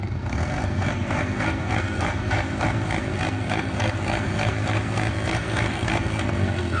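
Polaris Sportsman Highlifter ATV engine running steadily while the quad is nearly submerged, with a rhythmic splashing, about three a second, from its spinning tyres churning the water. The splashing starts about half a second in.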